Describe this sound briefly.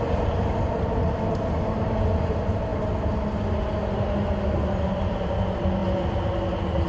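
Mitsubishi Crystal Mover rubber-tyred automated people mover running through a tunnel, heard from inside the car.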